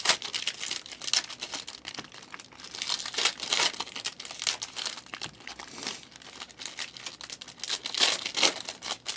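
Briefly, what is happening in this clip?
Foil trading-card pack wrappers being torn open and crinkled, with cards being handled and flicked through. The result is an unbroken run of quiet crinkles and snaps.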